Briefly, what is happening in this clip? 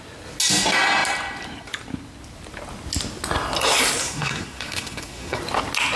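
Close-miked chewing and lip smacks on spicy mutton nalli, with several longer slurps as marrow is sucked from the shank bones.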